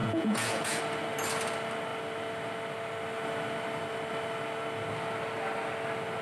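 A few short clatters about half a second and a second in, from steel screwdrivers and a plastic contactor housing handled on a bench, then a steady faint hum.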